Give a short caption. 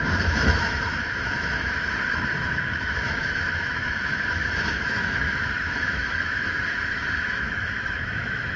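Triumph Explorer three-cylinder motorcycle ridden slowly, its engine running with a steady high-pitched hum over a low, uneven rumble of tyres on cobblestones.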